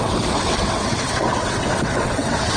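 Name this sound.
river water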